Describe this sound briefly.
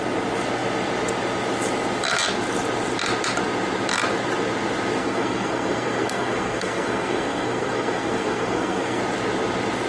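Metal alligator clips on a helping-hands holder clicking and clattering as they are opened and clamped onto a phone logic board.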